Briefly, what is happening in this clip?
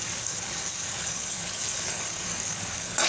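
Onion-tomato masala sizzling in a kadhai. A spatula stirs and scrapes it against the pan with many small clicks and knocks.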